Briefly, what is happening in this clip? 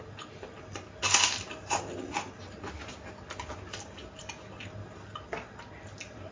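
Close-up eating sounds: chewing fried noodles and biting into a crisp rice cracker (kerupuk), with small clicks of a metal spoon against a plastic bowl.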